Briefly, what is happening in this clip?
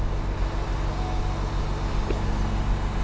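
An engine idling steadily.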